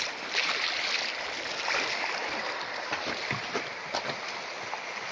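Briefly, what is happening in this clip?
Fast, muddy river water rushing through riffles around an inflatable raft, a steady rush with scattered small splashes against the raft.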